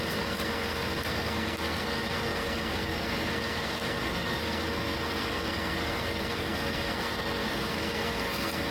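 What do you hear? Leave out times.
Steady mechanical hum of a running room appliance, with several constant tones held throughout.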